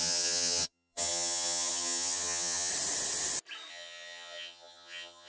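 Large water-cooled circular stone saw cutting a granite block: a loud, steady grinding hiss, broken by a brief silence about a second in. Around three and a half seconds in it gives way to a much quieter sound with faint pulses about three times a second.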